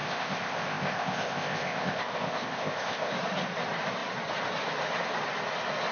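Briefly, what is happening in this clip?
Limestone crushing line running: a steady, loud mechanical din of the plant's machinery and belt conveyors, with a dense rattling clatter of stone running through it.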